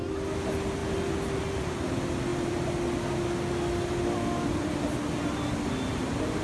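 Steady rushing roar of the Cold Creek (Studený potok) mountain waterfalls, white water pouring over granite cascades.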